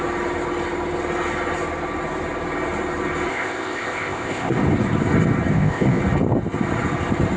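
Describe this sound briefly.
Heavy construction machinery running: a crane-hung vibratory pile hammer on steel sheet piles drones with a steady deep hum.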